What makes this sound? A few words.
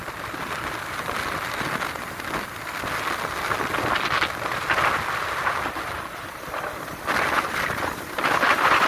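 wind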